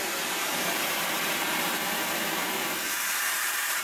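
Shotcrete rig running: a steady engine drone of the pump and air compressor under the hiss of compressed air at the spray nozzle, with a louder rush of hiss near the end.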